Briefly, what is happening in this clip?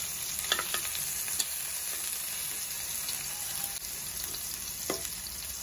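Pork cubes sizzling in their own rendered fat in a wok after browning to golden brown, a steady frying hiss. Metal tongs clink sharply against the wok several times as pieces are lifted out.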